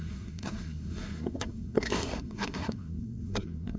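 A round plastic Frabill tip-up scraping and crunching on crushed ice as it is pressed down over the ice hole, with several short clicks as its flag trigger is set.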